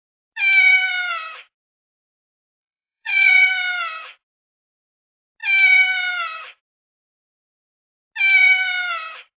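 Domestic cat meowing: four long meows about two and a half seconds apart, each falling slightly in pitch.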